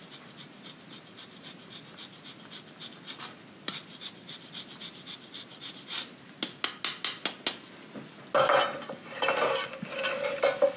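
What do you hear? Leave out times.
Hard pecorino cheese being grated on a long-handled rasp grater.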